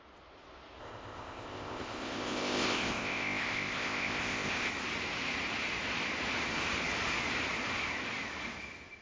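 N700-series Shinkansen passing through a station at high speed without stopping. Its rushing noise builds over about three seconds, holds steady for about six seconds as the train sweeps past, then drops away near the end.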